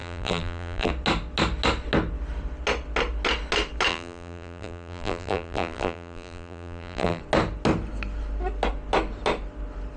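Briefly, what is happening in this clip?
Small hammer driving nails into a frame of thin wooden slats.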